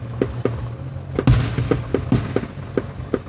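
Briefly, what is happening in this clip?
Aerial fireworks shells bursting: dozens of sharp bangs and crackles at irregular intervals.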